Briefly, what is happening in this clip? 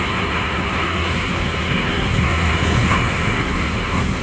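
Diesel engine being hand-cranked.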